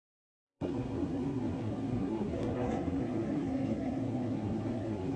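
Steady rumble and low hum of a moving vehicle heard from inside its cabin, cutting in abruptly a little under a second in after total silence.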